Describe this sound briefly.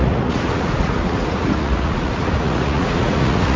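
Whitewater rapids rushing steadily, heard from a kayak running through them close to the water.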